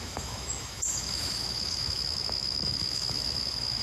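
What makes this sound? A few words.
insects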